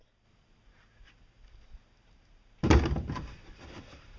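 A stack of plastic buckets set down on a fiberglass pontoon gives one sudden, loud thunk about three seconds in, followed by a few lighter knocks as the buckets are handled.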